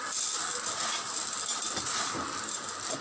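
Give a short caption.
Dry, whole skinned urad dal grains rustling as a hand scoops and stirs them into a steel measuring cup, with a few faint clicks.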